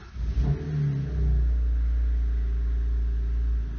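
BMW N52B25 2.5-litre straight-six in a 325i E92, started for the first time after valve-lift spacers were fitted: it cranks briefly, catches under half a second in with a short rise in revs, then settles into a steady idle with no bad noises.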